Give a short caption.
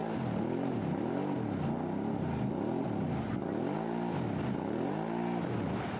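Lifted mud ATV's engine revved hard over and over.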